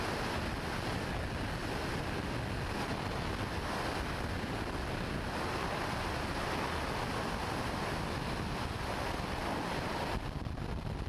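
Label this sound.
wind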